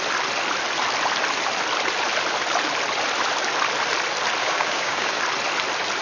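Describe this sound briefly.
Mountain creek water rushing over rocks: a steady, even rush.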